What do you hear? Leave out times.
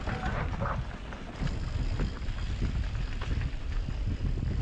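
Mountain bike descending a rough dirt trail: wind rushing over the bike-mounted camera's microphone, with tyre rumble and many knocks and rattles from the bike over roots and bumps.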